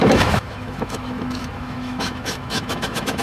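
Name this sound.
ratchet wrench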